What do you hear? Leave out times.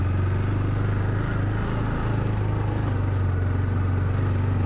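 Small off-road vehicle engine running under way, its note easing off and picking up again with the throttle a few times.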